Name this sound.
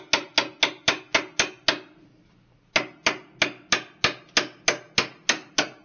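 hammer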